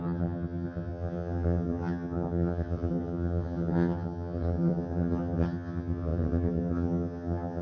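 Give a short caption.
Large waterfall pouring and crashing at close range: a loud, steady rush that swells and dips as spray and wind buffet the microphone.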